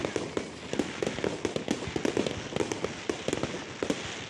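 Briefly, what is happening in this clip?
Aerial fireworks display: many shells bursting in a rapid, unbroken string of bangs mixed with crackling.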